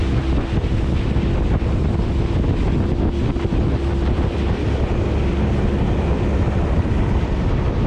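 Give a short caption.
Outboard motor of a small fishing boat running under way, with water rushing along the hull and wind buffeting the microphone.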